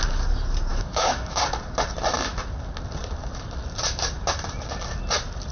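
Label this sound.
paper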